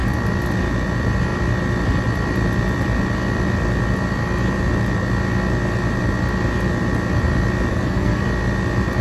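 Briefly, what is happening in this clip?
Trane R410A central air conditioner's outdoor condensing unit running steadily, a low hum with a steady high whine over it. Its compressor is working against a closed liquid line service valve in a pump-down test and barely pulls the pressure down: it is not compressing, which the technician takes for a dead compressor.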